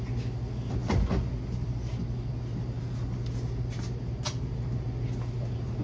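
Cardboard produce boxes being set down and shuffled into a pickup truck bed: scattered knocks and thuds, the loudest a little over half a second in, over a steady low hum.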